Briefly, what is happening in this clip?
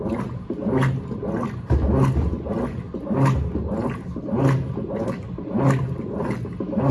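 Electrolux Turbo AquaJet LTA15 direct-drive top-loading washing machine agitating a full load of sheets and towels in water.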